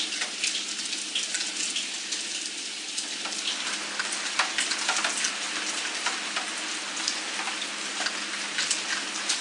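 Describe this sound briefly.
Steady rain falling, with many sharp individual drops ticking.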